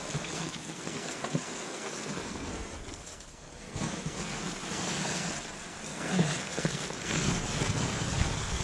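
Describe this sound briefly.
Plastic film and bags crinkling and rustling as gloved hands rummage through rubbish in a dumpster, with small knocks of cardboard and plastic pieces here and there.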